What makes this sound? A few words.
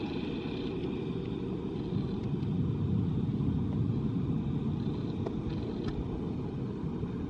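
roller coaster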